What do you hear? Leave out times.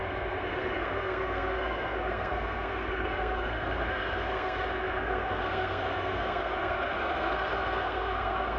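Airbus Beluga XL's twin Rolls-Royce Trent 700 turbofans running at taxi power as the aircraft taxis: a steady jet rumble with a steady whine over it.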